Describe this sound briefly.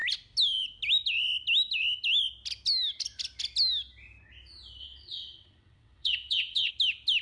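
Caged wambi mini songbird singing in loud, clear phrases of rapid, sharp, falling notes.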